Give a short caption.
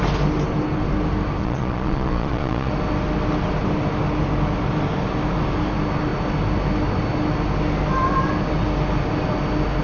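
A vehicle running steadily: a low rumble and hum with a faint high whine.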